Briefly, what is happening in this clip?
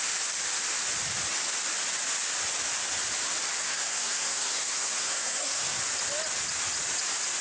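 Waterfall rushing steadily, with faint voices in the background.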